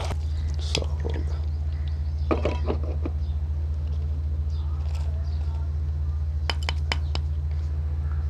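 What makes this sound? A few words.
liquid pouring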